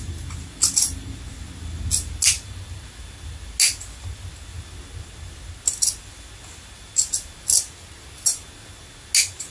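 Small scissors snipping through two sewn-together layers of fabric: about a dozen short, crisp snips at an uneven pace.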